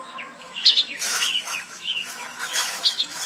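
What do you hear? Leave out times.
Baby monkeys handling and eating fried egg and rice on a woven mat: repeated soft rustles and crackles.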